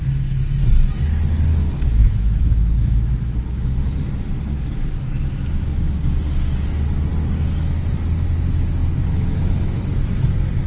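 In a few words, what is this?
car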